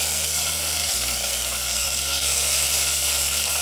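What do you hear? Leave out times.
Chicken thigh pieces sizzling steadily as they get a light sear in a stainless steel pot.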